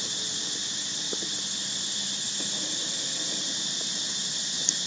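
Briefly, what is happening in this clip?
Steady high-pitched drone of insects chirring in the trees, unbroken throughout.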